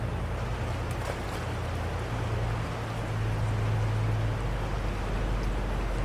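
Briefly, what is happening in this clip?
Steady rushing hiss of a fast trout stream running high.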